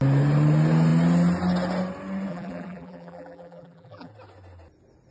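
A car engine accelerating hard close by, loud at first, its note rising for about two seconds, then falling and fading as the car drives off down the road.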